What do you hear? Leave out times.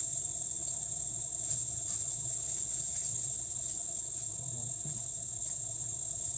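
Steady, high-pitched chorus of insects shrilling without a break.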